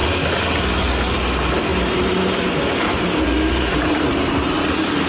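Shark IQ robot vacuum running across a hardwood floor: a steady motor hum under the hiss of its suction.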